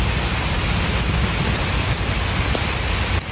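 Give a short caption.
Heavy rain falling in woodland: a loud, steady hiss.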